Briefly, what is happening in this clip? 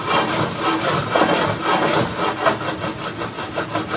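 Cast iron skillet being shaken back and forth on a stove grate, a repeated metal-on-metal scraping, to work a dab of butter into a simmering cream sauce.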